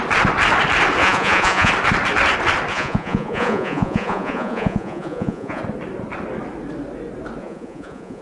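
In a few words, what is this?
applause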